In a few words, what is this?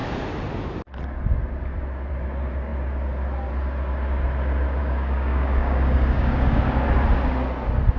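ocean waves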